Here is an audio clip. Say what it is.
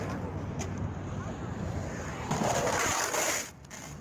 A fs powerslide done with a skateboard on polished concrete, emiting that classic scratchy delicious sound
field, Powerslide, skate, recording, skateboard, skateboarding